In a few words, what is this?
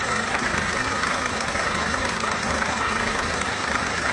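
tractor engine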